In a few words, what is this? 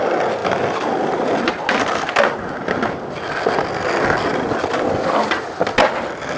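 skateboard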